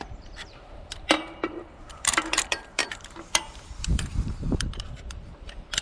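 Irregular sharp metal clicks and knocks from rigging hardware and the antenna's mast mounting plate being handled, with a brief low rumble of wind on the microphone about four seconds in.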